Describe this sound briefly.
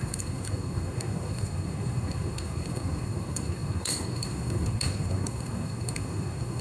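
Wood logs burning in a fireplace: sparse, irregular crackles and pops over a low steady background.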